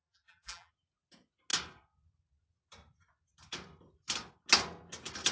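Sheet-metal panels of a chicken nesting box being handled and fitted together, giving a string of sharp metallic clanks and taps. The loudest clank comes about four and a half seconds in, within a quick cluster of knocks.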